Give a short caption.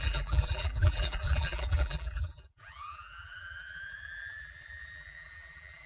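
Electric hand mixer whipping instant coffee, sugar and water in a glass bowl.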